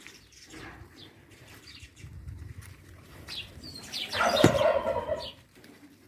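Fuchsia leaves rustling and brushing against the phone as a hand pushes through the potted plant, with a louder scraping rustle about four seconds in.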